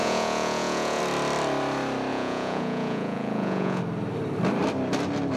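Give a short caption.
Chevrolet pickup truck's engine held at high revs under full load while dragging a truck-pulling sled.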